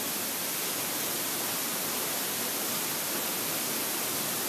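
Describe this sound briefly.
Waterfall pouring close by: a loud, steady rush of falling water and spray.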